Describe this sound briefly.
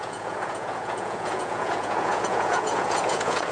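Miniature railway train, a small locomotive hauling open passenger carriages, approaching and passing close by.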